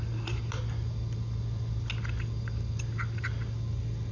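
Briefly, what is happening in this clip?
Hands handling a model truck's aluminium fuel-tank housing and a battery pack: scattered small clicks, taps and scrapes.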